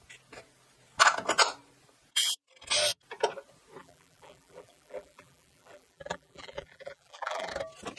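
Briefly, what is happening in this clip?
Metal parts of an Argo 8x8 gearbox clinking and knocking as a sprocket, disc and shifter assembly are fitted by hand. The clicks and clunks are irregular.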